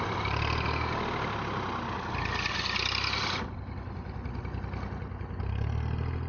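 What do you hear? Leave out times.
Massey Ferguson 240 tractor's three-cylinder diesel engine running while the tractor is driven and turned, the engine note and loudness shifting with the throttle.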